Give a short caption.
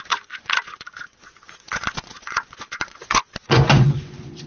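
Metal clinks, clicks and rattles as a workpiece is fitted and tightened in a metal lathe's chuck.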